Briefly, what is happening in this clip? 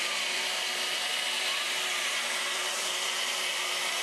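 CNC router spindle running steadily with a high whine while a small end mill cuts circles into a wooden sheet.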